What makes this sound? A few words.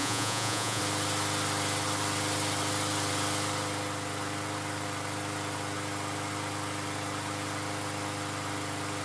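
lawn mower engine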